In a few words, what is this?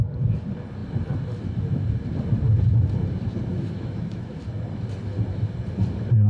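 voice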